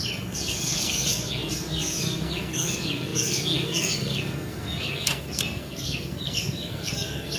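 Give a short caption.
Sooty-headed bulbuls (kutilang) chirping and twittering in a dense, continuous run of rapid high notes.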